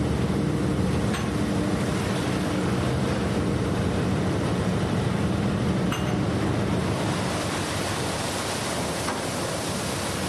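Fishing vessel's engine and deck machinery running steadily with a low hum while a longline is being set, with two sharp clicks. From about seven seconds in, a hissing rush of sea spray is added.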